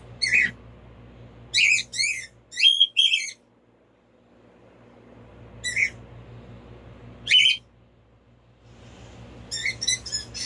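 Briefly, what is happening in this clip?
A pet bird calling repeatedly in short, sharp chirps and squawks, some in quick runs of several. A low hum runs underneath and drops out a few times.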